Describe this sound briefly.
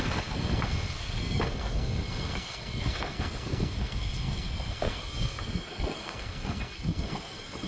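Strong wind buffeting the microphone, a loud low rumble that rises and falls, with scattered sharp clicks and knocks throughout.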